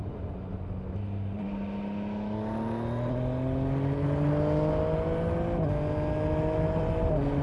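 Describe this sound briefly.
Yamaha MT-09's 890 cc inline-three engine through an Akrapovic exhaust with the dB-killer in, under way with wind noise.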